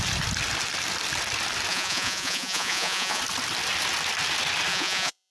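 Heavy rain pouring steadily in strong wind, with gusts briefly buffeting the microphone at the start. The sound cuts off suddenly near the end.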